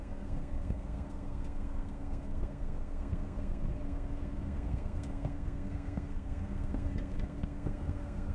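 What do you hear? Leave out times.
ST4 race car's engine at full throttle, heard from inside the cabin over heavy road and wind rumble.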